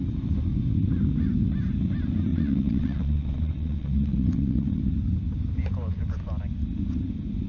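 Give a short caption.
Distant rocket engine noise from an ascending Firefly Alpha: a steady low rumble that swells and eases a little.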